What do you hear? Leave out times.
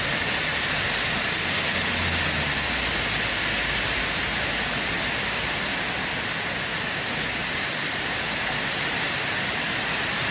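Heavy rain pouring steadily, a dense, even hiss.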